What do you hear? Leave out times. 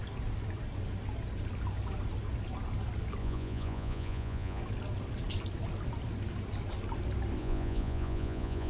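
Aquarium water trickling steadily, as from a tank filter's outflow, over a low steady pump hum.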